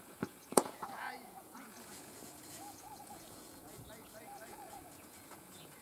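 One sharp crack of a cricket bat hitting the ball about half a second in, just after a fainter knock; then faint, distant calls from players.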